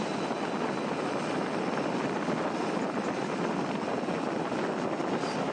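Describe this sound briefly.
Steady road and wind noise from a moving vehicle, an even rushing sound without change.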